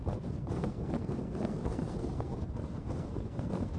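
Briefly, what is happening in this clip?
Strong wind buffeting and rumbling on a camcorder microphone.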